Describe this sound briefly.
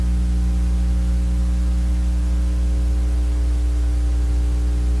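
Steady electrical mains hum with a ladder of evenly spaced overtones, over a constant hiss: the noise floor of an old analog recording's soundtrack.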